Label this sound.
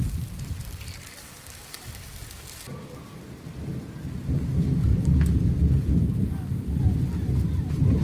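grilling fish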